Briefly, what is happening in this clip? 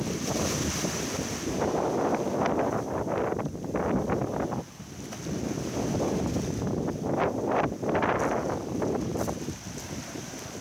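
Small sea waves washing up and draining back over a sand and pebble beach.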